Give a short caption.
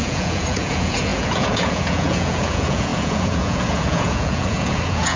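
Diesel engines of two Doosan crawler excavators running steadily under load as they dig and swing gravel, with the occasional knock of bucket and stone.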